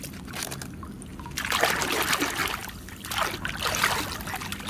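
Water splashing and sloshing as a hand swishes and scrubs a muddy plastic toy in a tub of water, in two louder bouts about one and a half and three and a half seconds in.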